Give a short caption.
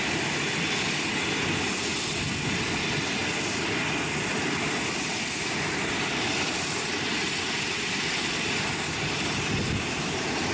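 Dash 8-400 twin turboprop taxiing, its engines and propellers running with a loud steady high whine over a broad rush.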